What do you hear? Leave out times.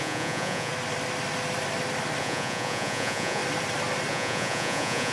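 Fire engines idling in a steady drone, with a constant tone held above it and faint voices coming and going in the background.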